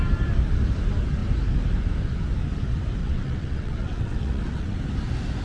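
Steady low wind rumble on the microphone of a camera moving along on a bike, over a faint background of surf and street traffic, with a brief high chirp right at the start.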